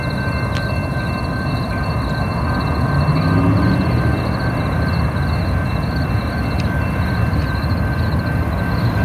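Distant approaching passenger train, a faint low rumble that swells slightly, under steady pulsing cricket chirping.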